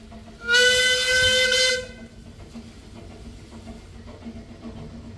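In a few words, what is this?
steam whistle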